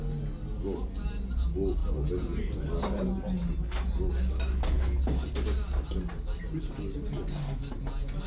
Hamburg, Reeperbahn - Cafe Möller
cafe bar, familiar atmosphere, people having breakfast, dinner or beer.
Hamburg, Germany